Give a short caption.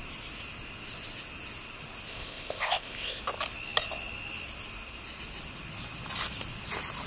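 Night insects chirping.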